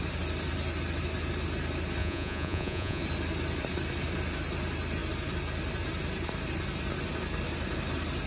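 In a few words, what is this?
boring mill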